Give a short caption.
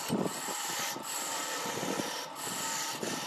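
Hand-held turning tool cutting a spinning glued-up wooden vase blank on a wood lathe: a steady scraping hiss of the cut, broken by frequent small ticks, over the lathe running.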